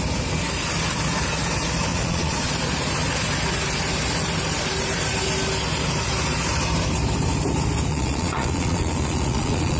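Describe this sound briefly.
Homemade bandsaw sawmill running at full speed, its blade ripping through teak: a loud, steady machine noise whose hiss brightens and dims a few times.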